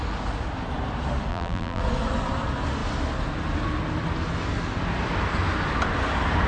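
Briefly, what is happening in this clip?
Steady road traffic with car engines running, a continuous hum and hiss.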